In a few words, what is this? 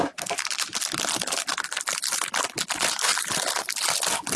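wrapper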